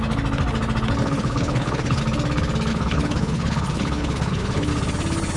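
Small wooden outrigger boat's engine running steadily under way with a rapid clatter, loud and close from on board.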